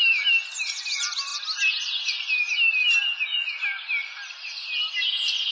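Birds chirping: a dense chorus of many overlapping short, high calls, most of them falling in pitch.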